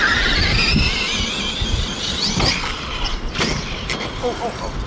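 Electric motor of a hobby-grade RC car whining as it speeds away, its pitch rising over the first two seconds and then fading, over wind rumble on the microphone. Two sharp clicks come midway.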